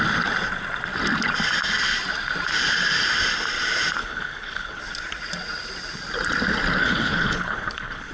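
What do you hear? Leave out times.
A scuba diver breathing underwater through a regulator.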